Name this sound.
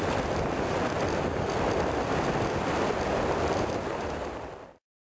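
wind noise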